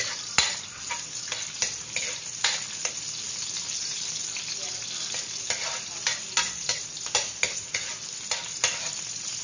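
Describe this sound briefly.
Chopped garlic and onion sautéing in a metal wok, a steady sizzle, while a metal spatula stirs them, clinking and scraping against the pan at irregular moments.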